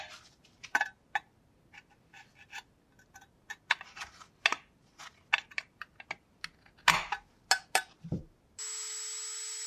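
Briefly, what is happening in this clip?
Pliers clicking and scraping against the rusty threaded metal socket of the lantern body in a quick irregular run of sharp metallic clinks.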